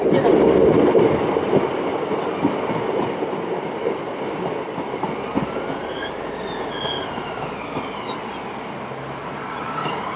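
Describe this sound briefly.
Railway station sound with a train arriving and running at the platform.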